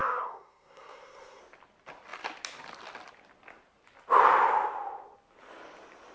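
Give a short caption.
A woman breathing hard under exertion, one forceful exhale per repetition.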